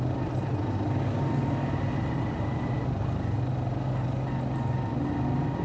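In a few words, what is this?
motorcycle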